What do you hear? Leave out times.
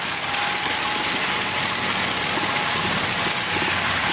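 Steady whir of a small electric motor and gearing, with one constant high whine, over the rolling rattle of HO-scale model train wheels on the track.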